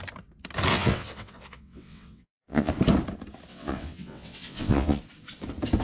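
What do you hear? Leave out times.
Frozen food packages being packed into a freezer's plastic drawers: plastic bags crinkling and boxes and bags knocking and thudding against the drawer, in irregular bursts with short pauses.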